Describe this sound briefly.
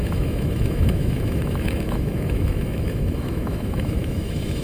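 Mountain bike riding fast over a dirt trail, heard from a helmet-mounted camera: a steady low rumble of tyres and wind on the microphone, with scattered small rattles and clicks from the bike.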